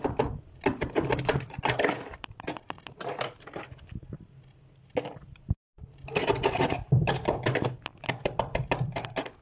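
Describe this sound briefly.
Thick freezer frost being scraped and broken off the freezer walls by hand.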